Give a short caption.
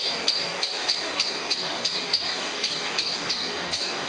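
Great spotted woodpecker alarm call.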